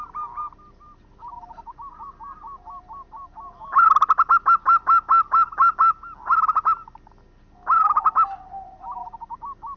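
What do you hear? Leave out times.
Zebra dove (perkutut) singing: repeated phrases of quick, staccato coos. Several loud phrases alternate with softer strings of rolling coos.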